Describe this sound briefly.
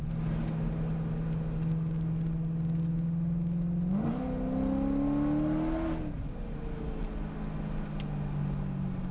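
Supercharged BMW M3 engine heard from inside the cabin, climbing in pitch under acceleration and dropping off sharply when the throttle is lifted or a gear is changed.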